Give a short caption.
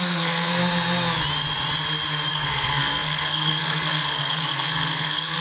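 Multirotor hexacopter's brushless motors and propellers whining in flight, heard close up from the frame. The pitch rises and falls briefly several times as the motors change speed, and a low rushing rumble comes and goes.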